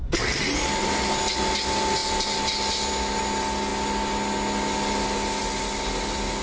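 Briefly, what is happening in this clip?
Pressure washer running and spraying through a Harbor Freight foam cannon with its knob opened three quarters of a turn: a steady whine over the hiss of the foam spray.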